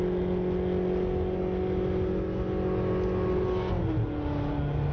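Sports car's engine heard from inside the cabin while driving, a loud steady drone at speed. About four seconds in its pitch steps down and settles lower.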